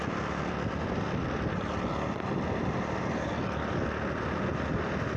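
Steady engine rumble and road noise from a moving vehicle, with wind buffeting the microphone.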